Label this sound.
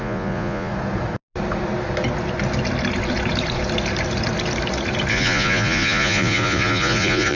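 pouring water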